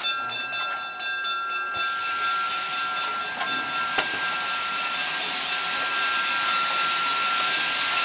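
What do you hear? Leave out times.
Steam locomotive cab.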